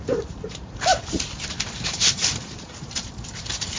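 Young border collie puppies giving a few short, high whimpers in the first second and a half, amid a scatter of rustling and clicking. The rustling and clicking is loudest in the middle.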